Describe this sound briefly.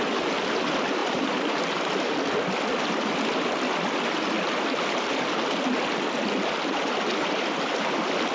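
Running water of a river: a steady, even rush.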